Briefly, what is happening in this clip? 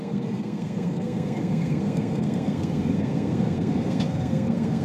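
Airbus A320-214 jet engines (CFM56-5B) spooling up to takeoff thrust, heard inside the cabin over the wing.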